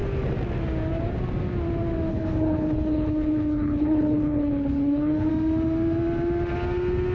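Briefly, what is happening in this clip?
Suzuki GSX-R1000R inline-four engine running hard on track, heard from on board.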